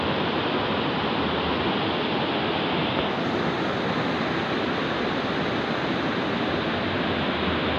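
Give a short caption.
Rushing water of a rocky stream and its cascades, a steady, loud rush of white water.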